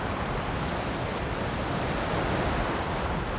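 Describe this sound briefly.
Strong wind blowing over the microphone together with choppy waves and splashing water, a steady noise throughout.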